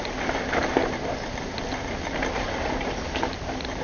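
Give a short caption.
Mountain bike tyres rolling over a dry, loose dirt trail with a steady crunching hiss, mixed with scattered small clicks and rattles from the bike.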